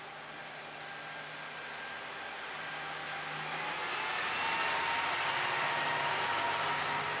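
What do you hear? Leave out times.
A vehicle passing by.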